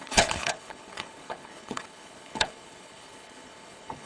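Front-panel control buttons of a BBK LT1914S TV clicking as they are pressed: a quick cluster of clicks about half a second in, the loudest, then single clicks spaced out, and a few more near the end.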